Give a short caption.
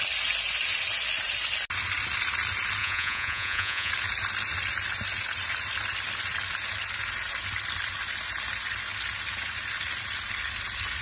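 Fish coated in corn flour pan-frying in hot oil over a wood fire: a steady sizzle.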